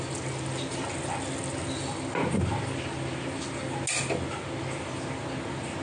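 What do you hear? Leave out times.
Chicken curry simmering in a covered pan under a glass lid: a steady low bubbling.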